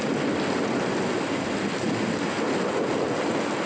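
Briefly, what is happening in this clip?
Steady rain falling on a grass lawn and wet ground, a dense, even rush of drops.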